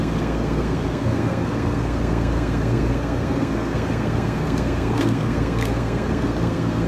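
Steady low machine hum of air conditioning, with a few faint clicks about four and a half to five and a half seconds in as the condenser microphone and its shock mount are handled.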